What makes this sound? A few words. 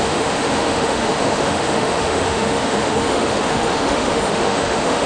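waterfall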